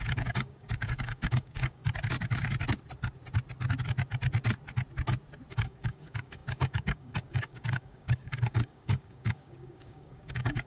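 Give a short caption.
Typing on a keyboard: quick, irregular keystroke clicks in runs, broken by short pauses, over a faint low hum.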